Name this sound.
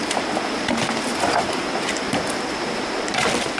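hatchet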